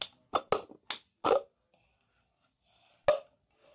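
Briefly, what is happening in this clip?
A child playing the cup game: hand claps, taps on a table and a cup knocked down onto the surface. About a dozen sharp single claps and knocks come in an uneven rhythm.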